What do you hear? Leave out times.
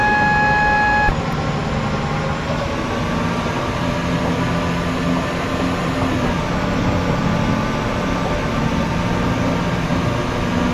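Running noise of a Class 172 diesel multiple unit heard from inside: a steady diesel rumble and hum, with a whine that glides in pitch now and then.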